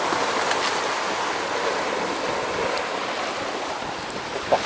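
Sea surf washing steadily against a rocky shore, with a brief knock near the end.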